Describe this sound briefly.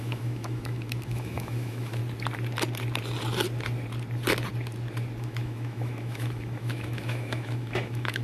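Foil wrapper on a chocolate egg crinkling and tearing as fingers peel it off, in irregular crackles.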